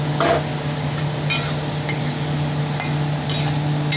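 Prawns sizzling in hot mustard oil in a metal kadai, with a metal spatula clinking and scraping against the pan a handful of times as they are stirred. A steady low hum runs underneath.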